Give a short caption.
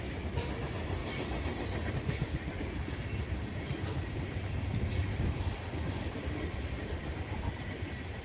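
Loaded freight cars (hoppers and boxcars) of a Florida East Coast Railway train rolling past, their steel wheels rumbling and clacking steadily on the rails.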